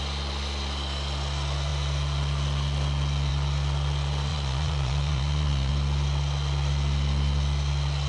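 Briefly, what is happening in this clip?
Rupes Bigfoot dual-action polisher with a yellow foam polishing pad, running steadily as it is worked across a car's door panel in the fine-polish refining stage. A steady motor hum with a high whine.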